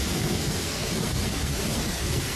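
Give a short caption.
Rain ambience, a steady hiss.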